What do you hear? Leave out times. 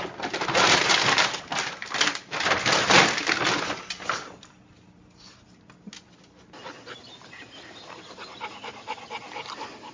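A puppy with its head in a large plastic dog food bag.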